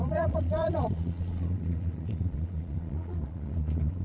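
Wind buffeting the microphone of a camera on a moving bicycle, a steady low rumble, with a person speaking briefly in the first second.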